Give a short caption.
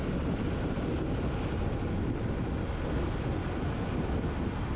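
Wind buffeting the microphone on a moving motorcycle, with the motorcycle's engine running steadily underneath.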